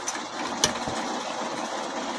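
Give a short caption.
Spoons and forks clinking and scraping against plates at irregular moments while eating, over a steady background whir.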